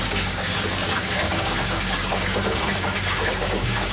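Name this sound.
water pouring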